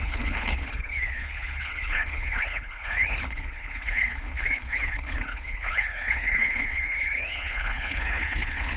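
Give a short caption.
Radio-controlled truck driving through slush, heard from a camera mounted on it: its motor and gears whine, the pitch rising and falling again and again with the throttle, over a steady rumble of tyres and vibration, with scattered clicks and knocks.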